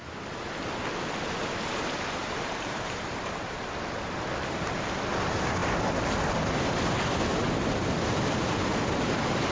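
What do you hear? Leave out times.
Sea surf.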